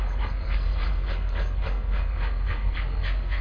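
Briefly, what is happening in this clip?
Union Pacific 844, a 4-8-4 steam locomotive, working toward the listener.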